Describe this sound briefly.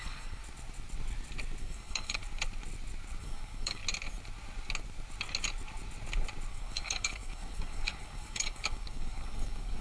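Steel combination wrenches clinking together as a hand rummages in a toolbox.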